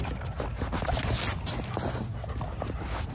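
Golden retriever puppies moving about in snow: light paw steps and small scattered clicks, with one short, louder rustle about one and a half seconds in.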